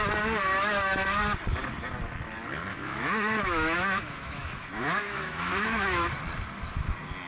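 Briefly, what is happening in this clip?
Motocross bike engine heard from the rider's onboard camera, revving up and down hard as the throttle opens and closes over jumps and turns, with louder full-throttle stretches and quieter lulls when the throttle is shut off.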